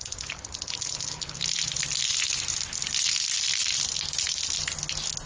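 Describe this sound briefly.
A soaked microfiber towel being wrung out by hand, water splashing onto wet asphalt.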